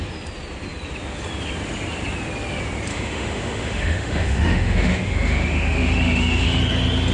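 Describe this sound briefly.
Cargo boat's diesel engine running through throttle changes while the boat turns around.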